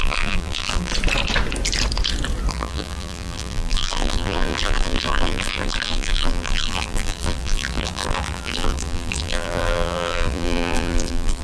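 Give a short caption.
Close-miked chewing of sea snail meat, with a dense run of short, wet mouth clicks and smacks.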